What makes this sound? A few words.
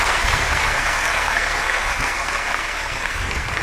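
applause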